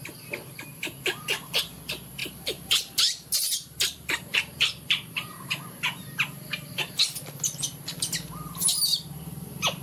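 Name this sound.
monkey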